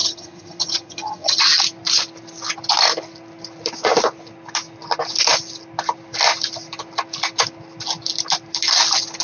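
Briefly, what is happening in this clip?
Baseball card packs (2019 Topps Museum Collection) being opened by hand: a long string of short crinkles, crackles and tearing of the wrapper as cards are slid out and handled, over a faint steady hum.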